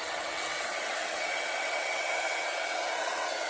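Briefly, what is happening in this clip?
Revlon One-Step Volumizer hair-dryer brush running steadily: a continuous rush of blown air with a steady hum underneath, as the round brush works through a section of hair.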